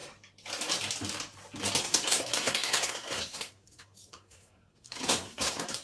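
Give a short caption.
Crinkling and rustling of a soft plastic refill pouch handled over a plastic dish-soap bottle. There is a knock.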